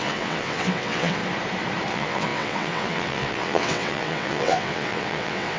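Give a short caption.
Steel plates being handled: a few light knocks and taps over a steady background hum.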